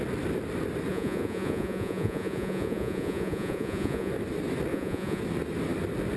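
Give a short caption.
Steady loud drone of a Nitroplanes Grand Cruiser RC twin's motors and propellers in flight, heard from a camera on the airframe and mixed with air rushing over the microphone.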